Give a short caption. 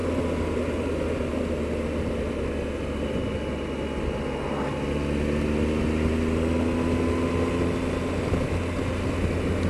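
Triumph Explorer motorcycle's three-cylinder engine running on the move, under steady wind and road noise.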